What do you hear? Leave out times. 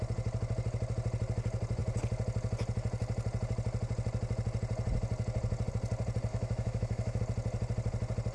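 KTM Duke 125's single-cylinder four-stroke engine idling steadily through an Akrapovic slip-on exhaust.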